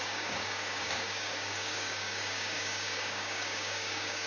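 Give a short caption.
Canister vacuum cleaner running steadily as its nozzle is worked over a wooden floor, with a steady whine in the noise. There are a few sharp knocks.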